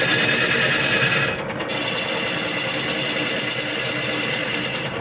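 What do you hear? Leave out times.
Bowl gouge cutting a spinning river birch bowl blank on a wood lathe: a continuous cutting noise over the hum of the running lathe.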